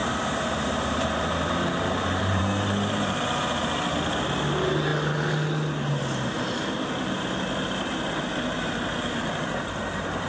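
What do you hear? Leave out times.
Kubota MX5800's 61 hp Kubota diesel engine running steadily as the tractor is driven and its loader raised.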